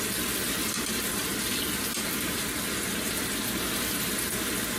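Shrimp simmering in tamarind sauce in a frying pan: a steady bubbling sizzle. There are two light clicks of the utensils against the pan, about one and two seconds in.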